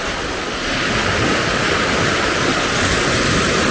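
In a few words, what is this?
ocean waves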